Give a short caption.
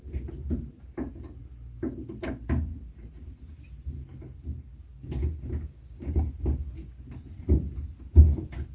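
Irregular clicks and knocks as hands twist a gear-lever extension onto a Volkswagen Kombi's gear shift lever, with a low rumble of handling.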